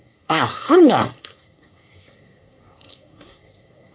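A woman's short drawn-out vocal sound about half a second in, then a few faint crunches near the end from a crisp, freshly fried breaded tuna croquette.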